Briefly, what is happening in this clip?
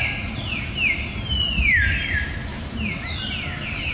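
A dense chorus of small animals calling: many short chirps, each falling in pitch, overlapping with no break over a low background rumble.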